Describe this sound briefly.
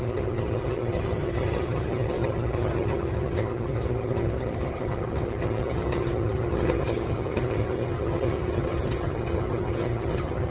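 Stick-welding arc crackling steadily from 7018 rods run at about 800 amps, over the constant drone of the engine-driven 800 Air Pak welder working under load.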